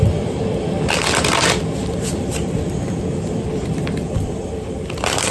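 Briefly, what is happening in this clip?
A deck of tarot cards being shuffled by hand.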